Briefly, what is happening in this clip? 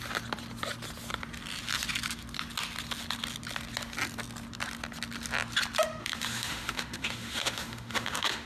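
Inflated latex modelling balloons being twisted and rubbed by hand: a dense run of sharp squeaks and creaks.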